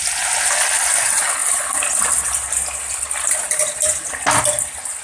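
Hot cooking oil poured through a steel mesh strainer onto blended chillies, sizzling and hissing hard as it hits them. The sizzle dies down toward the end. A single sharp knock comes a little after four seconds in.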